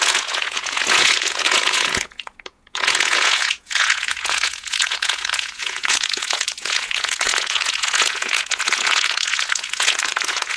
Sound effects > Objects / House appliances
OBJPack Cellophane
Handling and crushing cellephane style food packaging in my hand in a small office.
crush, food